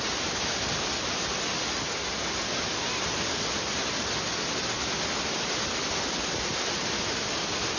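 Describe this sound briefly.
Ramsey Cascades waterfall: water pouring down stepped rock ledges in a steady, even rush of white noise.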